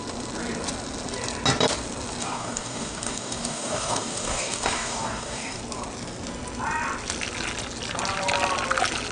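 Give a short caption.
Beef short ribs sizzling faintly in the pot under a freshly poured glaze, a light steady crackle.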